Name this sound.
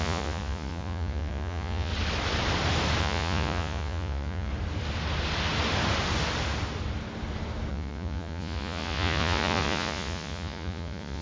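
ocean waves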